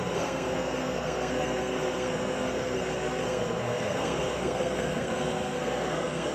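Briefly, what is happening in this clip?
Bobcat S595 skid steer loader's 74 HP Doosan diesel running steadily with an even hum while the machine works its loader arms and drives.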